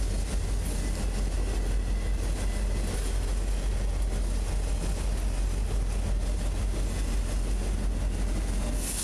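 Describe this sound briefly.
Freight cars of a Union Pacific mixed freight train rolling steadily past close by, their wheels running on the rails.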